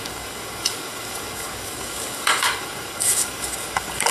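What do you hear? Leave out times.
Handling noises while a foam eye is glued onto a paper piñata with a hot glue gun.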